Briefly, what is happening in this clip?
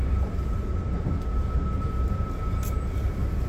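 Steady rumble of a Budd gallery passenger car rolling over the rails, heard from inside the coach.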